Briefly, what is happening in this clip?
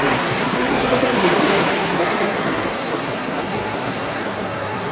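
Sea surf washing on a rocky shore.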